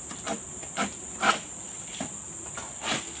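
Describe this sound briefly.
A steady, high-pitched drone of tropical insects, with scattered knocks and scrapes from a long-pole palm sickle working in an oil palm crown.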